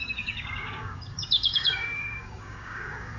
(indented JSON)
{
  "title": "Robertstown, Co. Meath, Ireland - MORNING BIRDS",
  "date": "2014-07-18 06:35:00",
  "description": "close to the trees, garden in rural situation, early morning, rode nt4 + sound devices 722",
  "latitude": "53.82",
  "longitude": "-6.81",
  "altitude": "93",
  "timezone": "Europe/Dublin"
}